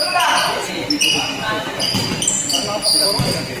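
Basketball bouncing on a hardwood gym floor amid short, high-pitched sneaker squeaks, echoing in a large indoor hall, with players' voices.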